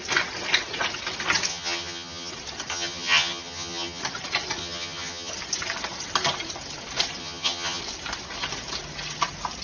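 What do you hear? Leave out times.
Fish frying in hot oil in a wok: a steady sizzle with frequent sharp crackles and pops.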